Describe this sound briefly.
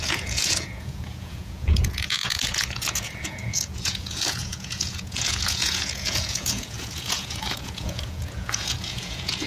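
Clear plastic shrink-wrap being torn and crinkled off a smartphone box.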